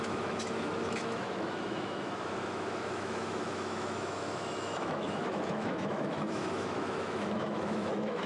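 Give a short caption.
Link-Belt LS-2800 tracked excavator's diesel engine running steadily under hydraulic load as the machine travels and works its bucket.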